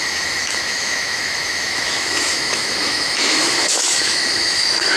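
Night chorus of crickets and other insects: a steady high trilling at several pitches at once. A short rustling crunch comes about four seconds in.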